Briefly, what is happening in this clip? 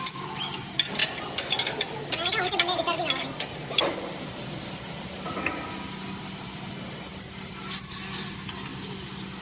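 Steel tools and parts being handled on a heavy manual lathe.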